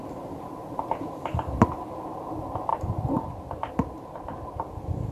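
Footsteps of someone walking on a winter path: irregular crunches and clicks underfoot, the sharpest about one and a half seconds in, over a faint steady low rush.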